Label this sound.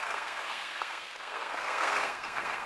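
skis on snow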